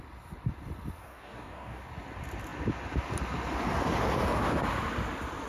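A formation of three C-130 Hercules four-engined turboprop transports approaching low overhead. Their engine drone builds to a peak about three and a half to four and a half seconds in, then eases. Wind buffets the microphone throughout.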